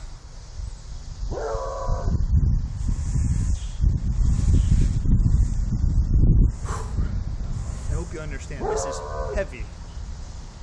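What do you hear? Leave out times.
Heavy wind rumble on the microphone.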